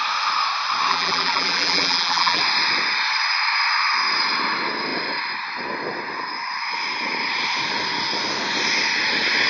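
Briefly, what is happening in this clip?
Eurofighter Typhoon twin Eurojet EJ200 turbofans running at taxi power: a steady high-pitched jet whine over a constant rush.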